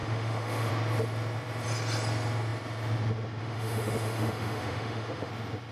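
Vertical electric irrigation pump motor running after being switched on, a steady low hum over an even mechanical noise.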